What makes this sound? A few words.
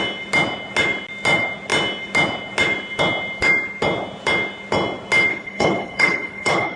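anvil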